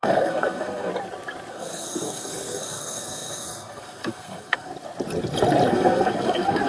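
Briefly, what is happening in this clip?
Scuba regulator breathing underwater: a gurgling rush of exhaled bubbles alternating with a higher hiss of the inhale.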